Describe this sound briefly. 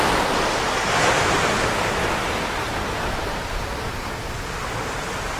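Surf breaking on a sand beach.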